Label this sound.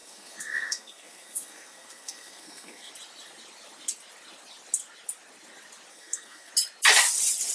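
frying pan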